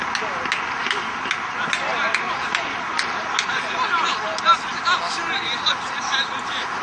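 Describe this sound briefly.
Voices and shouts of players across an outdoor football pitch.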